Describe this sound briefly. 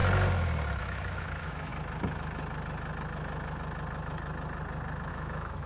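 Land Rover 4x4 engine idling steadily.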